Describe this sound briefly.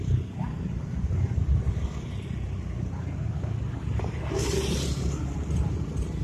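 Steady low rumble of road traffic going by.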